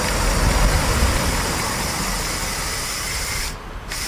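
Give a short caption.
Small electric motors and gearing of a Lego Technic model crane truck whirring steadily as the crane boom raises and telescopes out, with a short run first.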